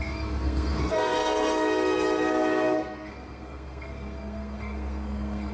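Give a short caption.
Norfolk Southern freight train passing close by.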